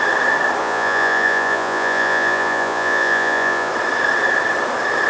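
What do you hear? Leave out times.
Night insects trilling in chorus.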